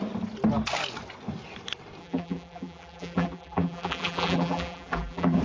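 Water splashing and sloshing around a small wooden boat in irregular bursts.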